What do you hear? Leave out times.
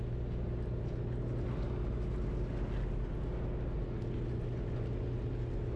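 Boat engine running steadily with a low, even hum.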